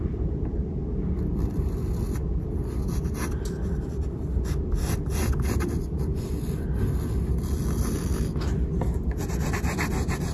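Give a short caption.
Graphite pencil shading on paper: faint, steady scratching strokes in stretches, with brief pauses between them.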